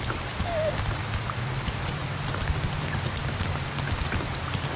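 Steady rain, with scattered individual drops ticking through it over a low steady hum.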